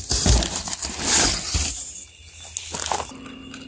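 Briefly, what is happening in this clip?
Cardboard rustling and knocking as potted spruce seedlings are pulled from their cardboard shipping box.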